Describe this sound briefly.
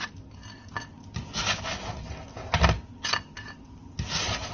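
A black slotted plastic spatula scraping across a nonstick frying pan and knocking on a white plate as fried bread slices are lifted out and set down, in irregular scrapes and clinks.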